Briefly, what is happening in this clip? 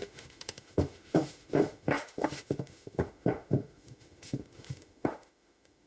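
A deck of tarot cards being shuffled by hand.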